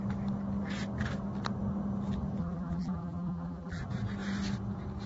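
Steady low rumble and hum inside a moving passenger train carriage, with a few soft clicks and scrapes; a brief cluster of them comes about four seconds in as the camera is moved.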